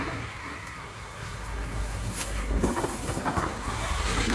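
Road traffic passing by, a low rumble that swells about a second in and holds. A plastic carrier bag crinkles a few times as it is handled.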